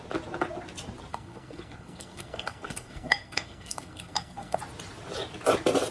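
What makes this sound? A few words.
spoon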